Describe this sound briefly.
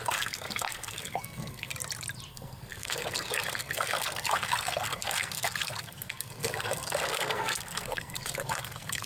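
Hands washing a large piece of raw beef in a plastic basin of water.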